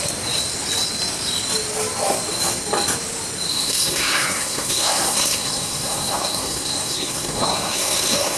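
Soft squelches and clicks of fingers mixing rice and meat curry on a steel plate, with a few louder clicks between about two and a half and five and a half seconds in. Insects chirp steadily underneath.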